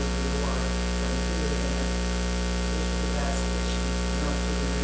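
Steady electrical mains hum on the meeting-room sound system, with faint voices in the room now and then.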